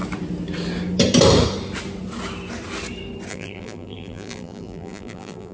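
A sharp clatter a little over a second in, like a metal hand tool knocked or set down against the outboard, followed by small clicks and rag-handling sounds as the oil filter is worked loose. A faint steady hum runs underneath.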